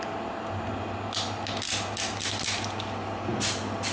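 Ratchet of a stubby ratcheting screwdriver clicking as it is turned: a quiet first second, then a quick run of about nine clicks, and one last click near the end.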